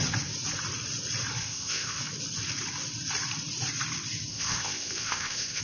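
Gloved hands mixing raw chicken breast pieces with turmeric powder in a glass bowl, making wet sloshing sounds as the meat is turned over and over.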